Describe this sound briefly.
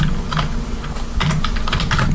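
Computer keyboard keys being typed: a quiet, irregular run of separate key clicks as a number calculation is entered.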